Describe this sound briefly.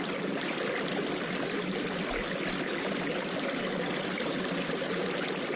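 Small rocky mountain stream of snowmelt trickling and spilling over stones in little cascades, a steady, even water sound.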